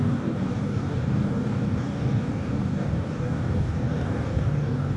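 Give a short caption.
Heavy diesel machinery running steadily: the engine of a large Hitachi hydraulic front shovel working beside a haul truck.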